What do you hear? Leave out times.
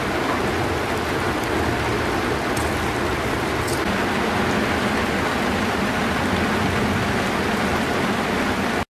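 Steady rain falling, an even hiss.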